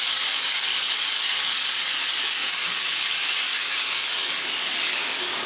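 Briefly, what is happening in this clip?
BR Standard Class 9F steam locomotive hissing steam loudly and steadily, the hiss brightening and dulling several times, with faint knocks from coal dropping into its tender from the coaling chute.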